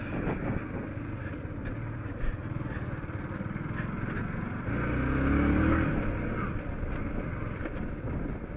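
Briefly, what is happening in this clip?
Motorcycle engine running while riding slowly over a bumpy dirt track, mixed with wind and scattered knocks from the bike jolting.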